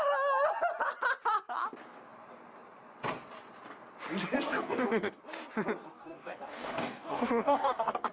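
A man's loud startled cry, with no words in it, followed by bursts of excited voices.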